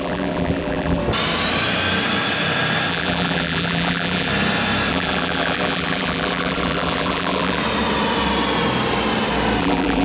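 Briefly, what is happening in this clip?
Volkswagen Passat B6 running hard on a chassis dynamometer during a power run: engine and rollers whine under load.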